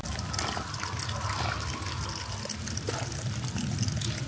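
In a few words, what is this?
running water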